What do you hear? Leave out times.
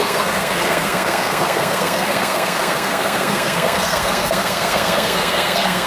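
Shallow rocky stream flowing over low ledges in small cascades: a steady rush and babble of water.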